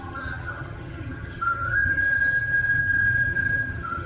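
A single high whistled note that rises slightly at first and is then held steady for about two seconds, starting about one and a half seconds in.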